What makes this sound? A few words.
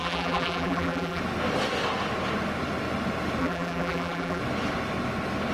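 rail yard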